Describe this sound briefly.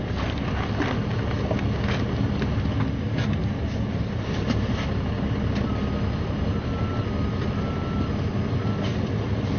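Caterpillar C13 ACERT diesel engine of a 2009 NABI 416.15 (40-SFW) city bus heard from on board, running with a steady drone.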